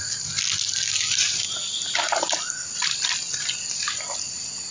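A steady high-pitched chorus of crickets. Over it, irregular rustles, clicks and light splashes from a freshly caught small fish being handled and put away. The handling noises are loudest in the first couple of seconds and thin out after about four seconds.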